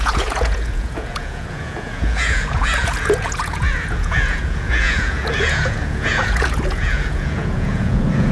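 A bird giving a string of harsh, repeated calls, about one every two-thirds of a second from about two and a half seconds in to about seven and a half seconds in, over a steady low rumble. A low hum swells near the end.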